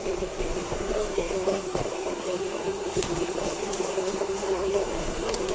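Honeybees buzzing in a steady, even hum around an opened hive, with a few short light clicks.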